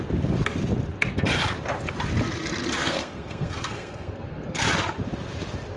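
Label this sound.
shovel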